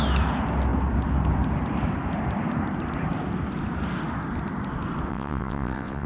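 Shimano Stradic spinning reel ticking in quick, irregular clicks while a large hooked flathead pulls against the line. Two short hisses come near the end.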